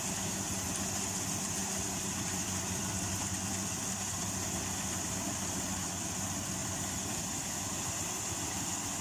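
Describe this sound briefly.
Kubota combine harvester's engine running steadily under load as it cuts rice.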